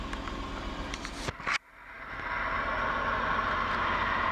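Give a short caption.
Suzuki Carry kei truck's small three-cylinder engine idling steadily.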